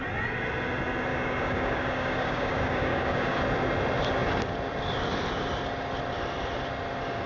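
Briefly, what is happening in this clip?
The onboard sound of a scratch-built foam RC Vulcan in flight.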